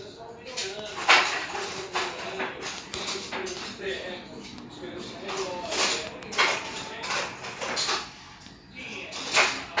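An indistinct person's voice, with scattered short, sharp hissing sounds.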